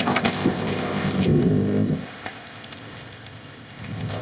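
Nissan Patrol GR's engine revving under load as the SUV forces its way through reeds and brush. The pitch climbs for about two seconds, drops off sharply, then rises again near the end, with scattered sharp cracks of brush against the vehicle.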